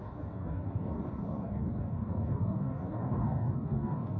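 Blue Angels F/A-18 Super Hornet jets flying low past, a steady jet roar that slowly builds, loudest a little past the middle.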